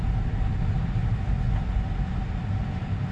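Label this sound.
car road noise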